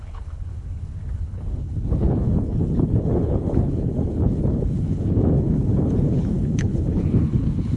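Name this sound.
wind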